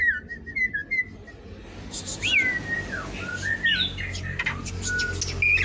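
Asian pied starling singing: a run of short fluting whistles that slide up and down, mixed with harsh squawks and sharp clicks, with the loudest call near the end.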